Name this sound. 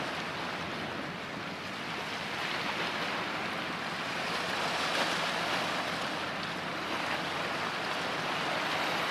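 waves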